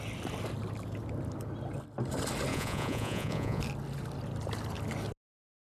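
A hooked crappie splashing and thrashing at the water's surface as it is reeled up alongside the boat, loudest for a couple of seconds from about two seconds in, over a steady low hum. The sound cuts off suddenly about five seconds in.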